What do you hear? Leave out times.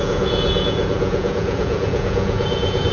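A belt-driven 5 HP twin-piston air compressor, turned by a 3 HP single-phase Crompton motor, running steadily on a test run, a loud even hum with a fast, regular pulse from the pistons pumping up the tank.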